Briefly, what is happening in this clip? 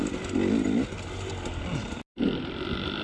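Dirt bike engine running under the rider, revving up and easing off over rocky singletrack.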